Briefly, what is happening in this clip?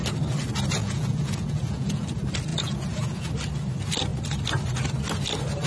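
Zucchini leaves and stems rustling and scraping as a hand pushes through them, with scattered small clicks, over a low steady hum.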